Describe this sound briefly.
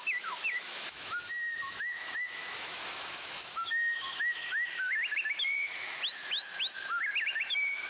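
White-rumped shama (murai batu) singing: phrases of clear whistled notes and fast sweeping glides.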